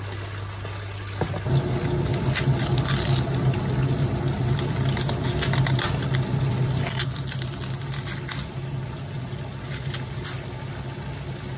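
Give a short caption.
A small knife cutting and snapping the ends off fresh bean pods and stripping their strings, giving short, crisp clicks and snaps at irregular intervals.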